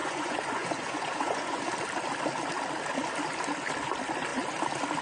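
Shallow rocky creek running: a steady sound of flowing water with small splashes.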